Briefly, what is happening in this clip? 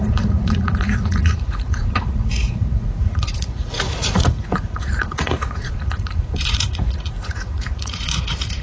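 Domestic cat chewing dry kibble, with faint, irregular crunches and clicks.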